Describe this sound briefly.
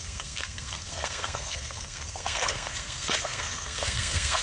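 Wet mud squelching and splashing as a baby elephant rolls in a muddy puddle: a run of short soft splats.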